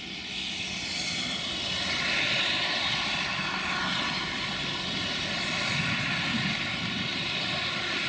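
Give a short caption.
A 060-DA (LDE2100) diesel-electric locomotive running as it approaches slowly. Its engine gives a steady high whistle of several held tones over a low rumble, the whistle this class is known for.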